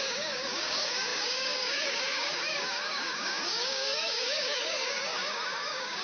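Several nitro-engined radio-controlled cars racing together, their small glow engines revving up and down as they go round the track, the pitches rising and falling over one another.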